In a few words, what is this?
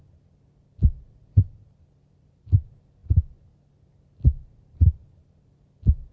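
heartbeat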